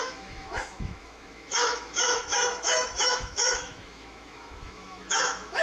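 Barking between a shih tzu and a white cockatoo that mimics a dog's bark, the bird heard through a screen's speaker. There are single barks near the start, then a run of six at about two a second, then two more near the end.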